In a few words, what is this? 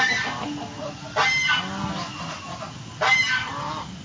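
poultry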